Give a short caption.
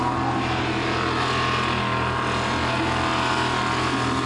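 Formula Offroad hill-climb car's engine at high revs under full load as it claws up a steep sand slope. The pitch holds steady for long stretches and sags briefly a few times.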